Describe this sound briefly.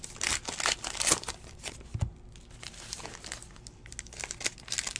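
Plastic wrappers on sports card packs crinkling and tearing as they are opened by hand: a continuous run of irregular crackles.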